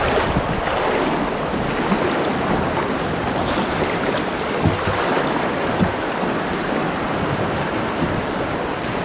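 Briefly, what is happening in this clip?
River water rushing through a grade II rapid around an open canoe, a steady rough wash.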